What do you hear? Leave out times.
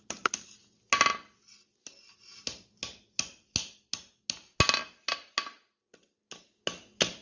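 Hand hammer striking red-hot steel on an anvil while rolling the hinge barrel of a forged skillet handle.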